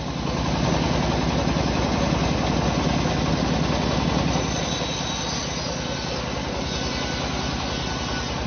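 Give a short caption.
Homemade engine-driven bandsaw mill ripping a teak log: the band blade hisses through the wood in repeated cutting stretches over the steady drone of the power unit.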